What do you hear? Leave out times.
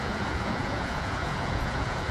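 Sea surf breaking and washing onto a sandy beach, a steady rush with no single crash standing out, and wind buffeting the microphone.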